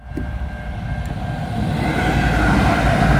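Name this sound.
freight train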